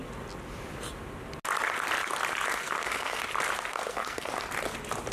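Audience applauding: the clapping starts abruptly about one and a half seconds in and thins out near the end.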